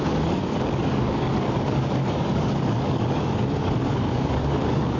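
Steady wash of breaking surf and wind on the microphone, with a low engine hum underneath.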